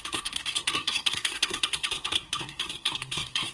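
Metal wire whisk beating a liquid batter mix of buttermilk and egg in a glass Pyrex measuring jug: quick, rhythmic clinking of the wires against the glass, about five or six strokes a second.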